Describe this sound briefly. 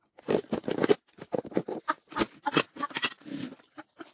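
Eating noises from a child spooning and licking ice cream: wet mouth sounds and lip smacks in quick, irregular bursts, with a few short throaty sounds.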